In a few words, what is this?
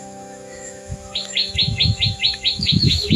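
bird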